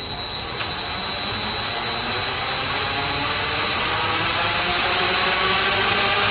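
Cordless drill driving a dune-buggy wheel and knobby off-road tire on its hub, a steady high whine over a whir that grows slowly louder as the wheel spins faster.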